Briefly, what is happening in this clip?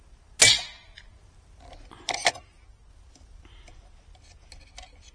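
Skout Epoch PCP air rifle firing a 40-grain slug.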